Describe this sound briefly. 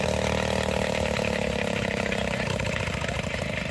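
A motorcycle engine running.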